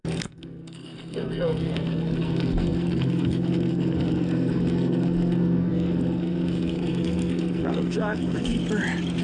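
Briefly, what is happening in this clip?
A bass boat's motor running with a steady hum, water and wind noise over it, and a few light clicks.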